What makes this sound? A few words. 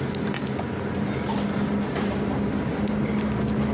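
electrical plug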